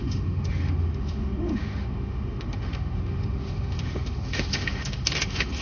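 Steady low rumble inside a car cabin, with a few faint clicks and rattles in the second half.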